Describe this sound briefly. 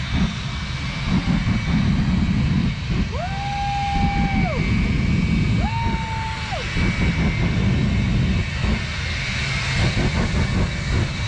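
Jet truck's jet engine running with its afterburner lit: a loud, low, crackling rush of jet noise.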